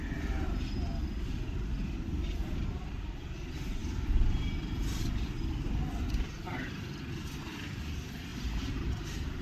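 Outdoor background of a group of people walking: scattered, indistinct voices over a steady low rumble, with a brief louder noise about halfway through.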